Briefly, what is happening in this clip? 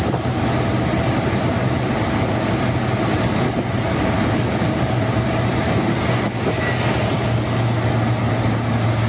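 Steady engine and tyre noise of a car cruising at speed on a highway, with a constant low hum.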